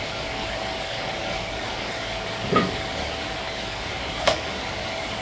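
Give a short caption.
Breadfruit slices frying in oil in a pan on a gas stove.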